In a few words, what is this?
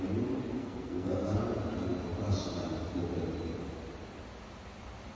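voice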